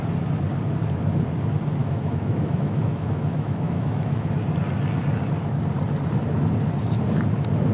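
Stock car V8 engines droning steadily as the cars lap the oval some distance away.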